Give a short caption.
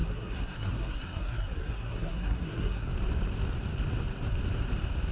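Steady wind rush buffeting a helmet-mounted action camera's microphone at riding speed, over the continuous drone of a Kawasaki Ninja 500R's parallel-twin engine cruising.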